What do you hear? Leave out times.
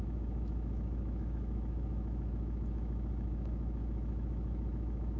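Car engine idling, heard from inside the cabin.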